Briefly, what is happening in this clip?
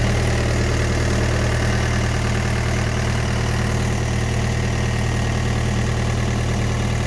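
Thermo King trailer refrigeration unit running, its small diesel engine turning at a steady, unchanging speed.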